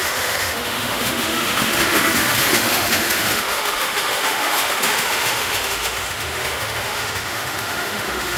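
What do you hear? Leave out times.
Vintage Marx tin-plate Union Pacific articulated streamline locomotive set running steadily on its track, a continuous mechanical running noise of the toy train that swells and fades in loudness.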